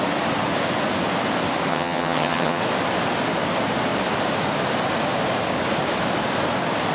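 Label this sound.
floodwater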